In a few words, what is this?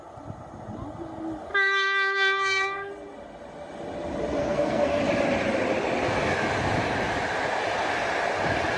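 passenger train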